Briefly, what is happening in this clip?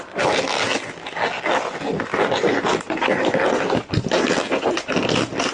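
Inflated latex modelling balloons rubbing and twisting in the hands.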